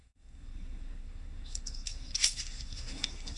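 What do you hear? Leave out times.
Mostly near silence.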